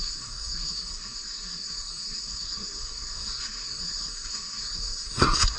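Steady night chorus of crickets and other insects, a high, even trill. Near the end, two loud thumps come close together.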